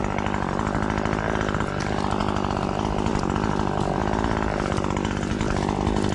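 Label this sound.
chainsaw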